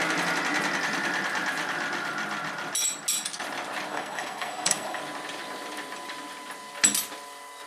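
1K62 lathe running down after a nut has been tapped, its steady machine noise fading slowly away. Sharp metallic clicks and clanks come from the tap and tap wrench being handled at the chuck, a cluster about two and a half seconds in and the loudest near the end.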